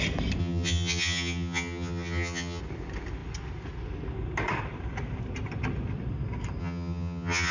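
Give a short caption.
Metal hand tools clinking and clattering on a tool tray.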